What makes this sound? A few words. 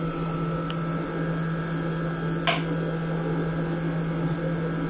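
hum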